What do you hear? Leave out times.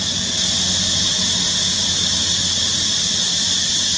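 A steady, high-pitched buzzing drone that never breaks or changes, with a faint low hum underneath.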